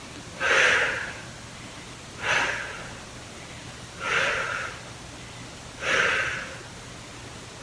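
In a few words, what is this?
breathing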